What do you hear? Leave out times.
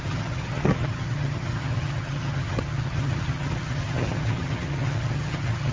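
Noise of an old film soundtrack: a steady low hum under hiss, with scattered clicks and pops.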